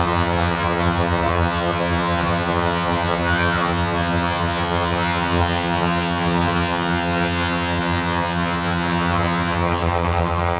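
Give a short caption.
Heavy rain pouring onto a wet paved street, a steady hiss.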